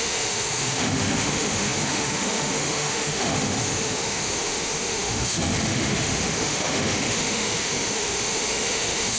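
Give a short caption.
Steady drone and hum of forging-shop machinery.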